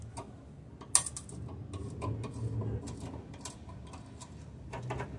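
Light, irregular metallic clicks and ticks from a 6 mm × 1.0 tap being turned by hand in a T-handle tap wrench, cutting fresh threads in a steel panel hole where a broken screw was drilled out. The sharpest click comes about a second in.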